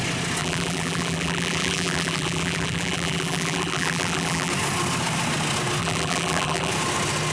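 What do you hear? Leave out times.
Diesel locomotive and passenger coaches passing close by: a steady engine hum under continuous wheel-on-rail rushing.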